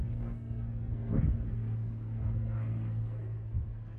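A low, steady engine drone holding one pitch throughout, with a brief louder burst of noise about a second in.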